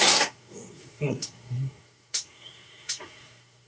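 Close-up breath and kissing sounds as a man nuzzles a kitten's head: a loud breathy rush at the start, then several short, sharp lip smacks.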